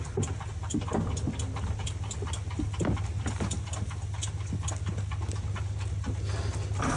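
Scattered light knocks and taps as goat kids hop about and nudge an upturned plastic bucket, a handful of separate strikes with the loudest about three seconds in, over a faint steady low hum.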